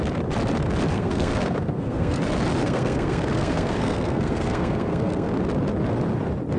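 Strong wind buffeting the phone's microphone, loud and gusty, over the rush of heavy seas breaking along a cargo ship's hull in a storm.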